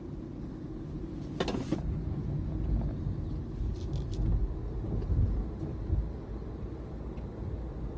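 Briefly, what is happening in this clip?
Tyre and road noise of a Hyundai Ioniq Electric rolling downhill, heard from inside the cabin: a steady low rumble with no engine note, broken by a few sharp knocks.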